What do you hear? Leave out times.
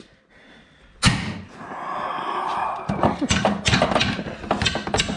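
Club hammer striking a bent steel motorbike luggage rack to straighten a crimped section.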